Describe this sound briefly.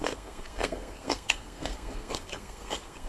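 A man chewing and biting a hand-eaten mouthful of rice, fried fish and boiled water spinach: a quick, uneven run of small mouth clicks and crunches.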